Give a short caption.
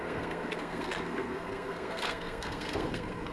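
Steady background hum with a few light knocks and clicks.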